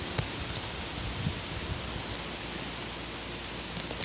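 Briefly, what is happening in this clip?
Steady outdoor background noise, a soft even hiss like breeze and rustling leaves, with a few faint clicks.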